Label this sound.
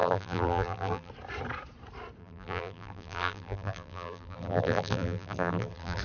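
dog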